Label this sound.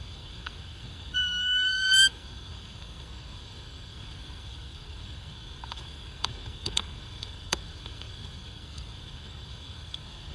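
bald eagle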